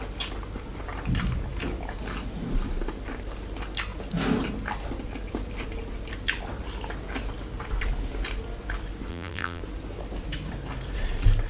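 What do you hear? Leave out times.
Close-miked eating sounds: wet smacking and clicking of chewing and of fingers mixing rice with curry, many short sharp smacks one after another.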